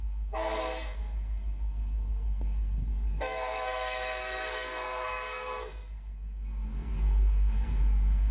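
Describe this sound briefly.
Diesel freight locomotive's air horn sounding the grade-crossing signal, long, long, short, long, as the train approaches.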